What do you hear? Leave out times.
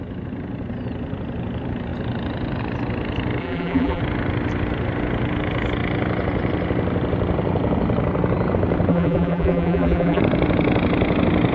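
A formation of seven military helicopters (a Bell UH-1D Huey, a Tiger, an H135, an H145 and three NH90s) approaching, their rotor and turbine noise growing steadily louder.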